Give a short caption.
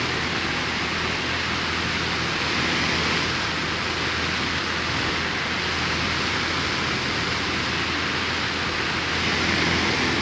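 A light aircraft's engine and propeller running steadily in flight, mixed with heavy rushing airflow, heard from inside the cockpit.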